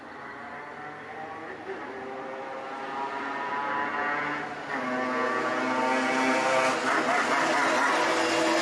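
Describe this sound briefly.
Helicopter flying over.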